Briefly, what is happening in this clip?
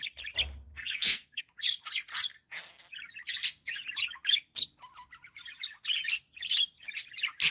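Budgerigar warbling: a fast, continuous chatter of high chirps, clicks and squeaks, broken by short pauses.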